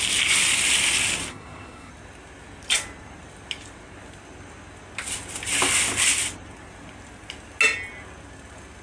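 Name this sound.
meat tenderizer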